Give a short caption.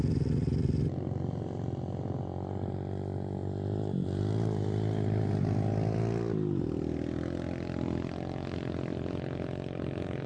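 Motorcycle engine running, its pitch rising and falling as it revs, with abrupt changes in tone a few times.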